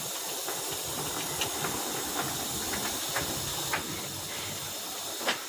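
Torque wrench on a Komatsu SAA6D140E-5 cylinder head bolt being pulled up to 30 kgf·m: several sharp metallic clicks, the loudest near the end as the set torque is reached, over a steady hiss.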